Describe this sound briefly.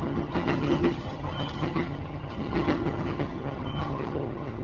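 Sotetsu 12000 series electric train running along the line, heard from inside the front car: a steady rumble of wheels and running gear.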